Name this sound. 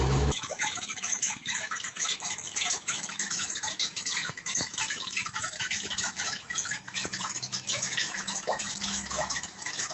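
paper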